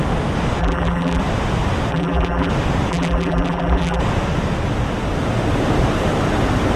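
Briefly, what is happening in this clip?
Steady rushing of falling water from the Veliki Sumik waterfall on the Lobnica stream.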